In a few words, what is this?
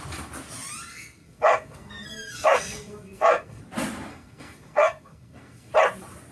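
dog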